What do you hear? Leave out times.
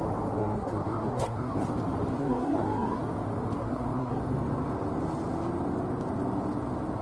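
Heavy dump truck's diesel engine running steadily close by.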